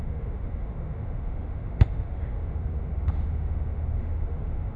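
A volleyball being struck by hands during a rally: a sharp smack about two seconds in, a softer hit a little over a second later, and another sharp one near the end. A steady low rumble runs underneath.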